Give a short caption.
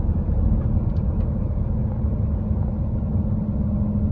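Engine of the car running, heard from inside its cabin as a steady low rumble with a low hum.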